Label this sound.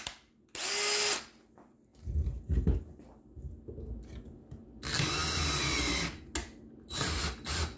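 cordless drill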